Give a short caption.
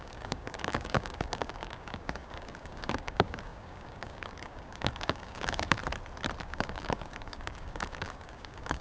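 Rain falling, with drops striking close to the microphone as many irregular sharp ticks over a steady hiss.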